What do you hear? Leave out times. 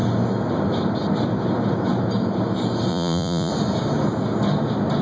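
A car driving at a steady speed: even tyre and road noise with a low engine hum underneath.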